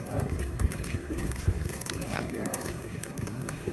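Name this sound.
ambient noise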